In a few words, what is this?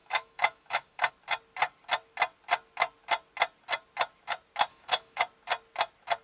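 clock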